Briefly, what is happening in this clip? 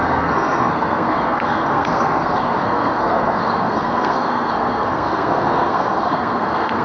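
Great spotted woodpecker's bill tapping at a cobnut wedged in tree bark: sharp, single irregular taps, a dozen or so with a few in quick succession, over a steady background hiss.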